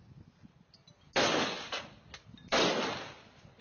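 Two rifle shots a little over a second apart, each a sharp crack that trails off in an echo.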